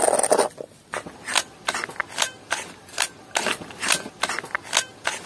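A short hiss, then a run of sharp clicks, about three a second, from a hot glue gun being worked to lay a blob of glue on a wooden stick.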